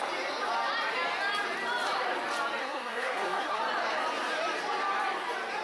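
Many people talking at once: the steady, overlapping chatter of a party crowd in a large hall.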